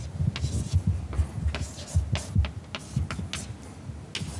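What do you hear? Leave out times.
Chalk writing on a blackboard: faint, irregular taps and short scratches as the chalk strikes and drags across the board.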